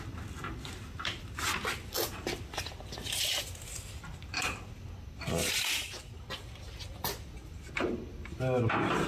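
Handling noises: protective paper rustling and light clicks and knocks as a rear bench seat's brackets are shifted about on a steel truck bed and a tape measure is pulled out along it. The loudest rustle comes about midway.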